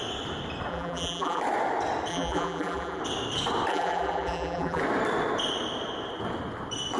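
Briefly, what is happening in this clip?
Squash rally.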